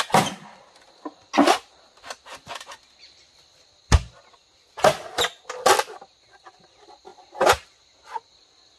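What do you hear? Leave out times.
Bamboo being cut and worked by hand: irregular knocks, taps and scrapes, some in quick clusters.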